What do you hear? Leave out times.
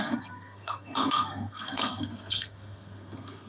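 Hands handling a plastic bulb holder, its wires, a bulb and a plastic cap.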